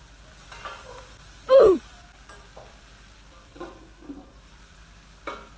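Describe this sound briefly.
A spatula stirring and scraping in a frying pan, with food sizzling faintly and a few short clinks against the pan.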